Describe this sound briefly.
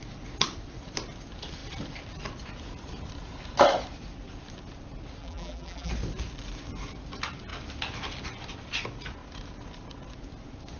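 Eight-week-old Mittelspitz (German Spitz) puppies playing, with scattered clicks and knocks from paws and claws on a tile floor.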